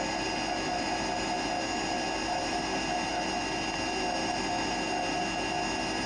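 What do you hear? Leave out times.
Small laboratory spray dryer running: a steady mechanical hum with a fast, even ticking pulse from its working parts.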